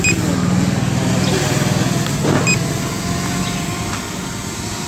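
Steady hum of an SJRC F11s quadcopter's brushless motors and 7035 propellers as it flies in fast overhead on return-to-home, with three short faint beeps.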